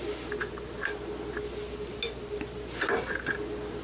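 A few light metallic clicks and taps, the loudest about three seconds in, as a 6.5 Grendel barrel with its gas tube is guided into an AR-15 upper receiver; a faint steady hum runs underneath.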